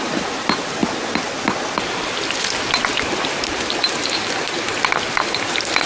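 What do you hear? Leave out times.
Stone pestle pounding red chilies and garlic in a stone mortar.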